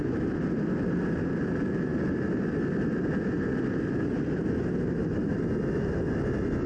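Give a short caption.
Yamaha R7's 689 cc parallel-twin engine running hard at speed.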